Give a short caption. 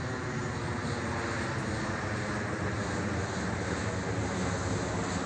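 Boeing 737 jet airliner on landing approach, its engine noise growing steadily louder as it comes nearly overhead.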